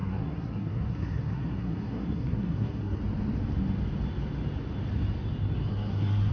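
Low, steady rumble of a motor vehicle's engine in the background, getting slightly louder in the second half.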